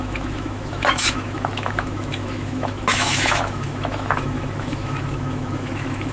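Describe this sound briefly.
Slotted metal spoon tossing wet chickpea-and-vegetable chaat, coated in tamarind pulp, in a stainless-steel bowl.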